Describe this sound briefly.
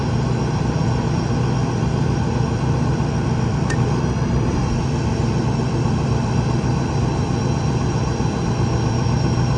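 Hydraulic crane running off the Ford F-550's 6.7 L Power Stroke diesel: a steady hum of engine and hydraulic pump as the Stellar 5521 boom extends out.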